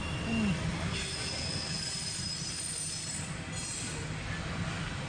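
Loaded CSX coal hopper cars rolling past with a steady low rumble. High-pitched steel wheel squeal rises over it from about a second in and stops about four seconds in.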